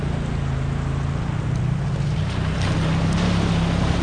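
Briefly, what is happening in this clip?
Can-Am side-by-side UTVs driving through a shallow creek: engines running steadily under the rush and splash of water thrown up by the tyres.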